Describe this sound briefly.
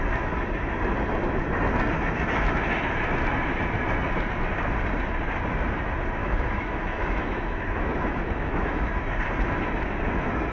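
Empty coal hopper cars of a Union Pacific coal train rolling past at speed: a loud, steady rumble and rattle of steel wheels on the rails.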